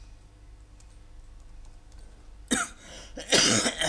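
A person coughing twice: a short cough a little under three seconds in, then a louder, longer cough near the end.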